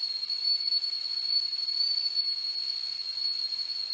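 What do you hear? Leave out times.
Chefs Limited stainless steel whistling tea kettle whistling at the boil: one high, steady tone that holds without a break.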